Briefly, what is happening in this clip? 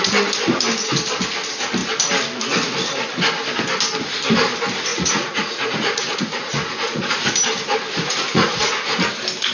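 Old English Sheepdog panting and whining in quick, irregular bursts while spinning after its tail, with many quick scuffs mixed in.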